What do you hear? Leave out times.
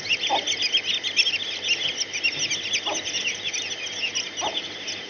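A brood of chicks peeping constantly in a dense stream of short high chirps.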